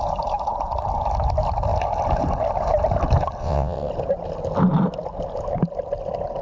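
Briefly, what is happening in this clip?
Underwater sound from an action camera submerged in a pool below a waterfall: muffled churning and gurgling of water.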